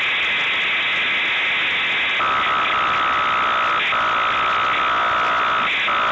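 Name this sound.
truck engine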